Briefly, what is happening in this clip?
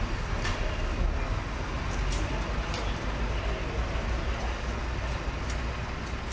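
Steady street rumble of running vehicle engines and traffic, strongest in the low end, with a few faint clicks.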